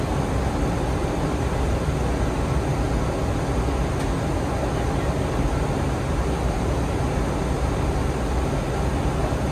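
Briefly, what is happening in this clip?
Steady low rumble inside the passenger cabin of an Airbus A320 descending to land: jet engines and rushing airflow on the fuselage, with a couple of faint ticks.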